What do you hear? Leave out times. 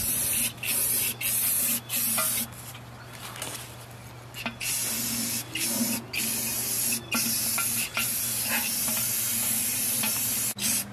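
Aerosol can of clear coat spraying: a hiss in many short bursts that stop and start.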